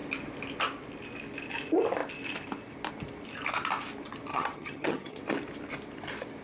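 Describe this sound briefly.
Close-miked chewing of cheese-baked spaghetti: a steady run of wet, sticky mouth clicks, with a few louder bites.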